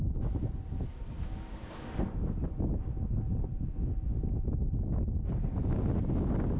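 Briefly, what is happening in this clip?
Strong wind buffeting the phone's microphone: a loud, low, noisy rush that swells and eases in gusts, dropping away briefly a few times.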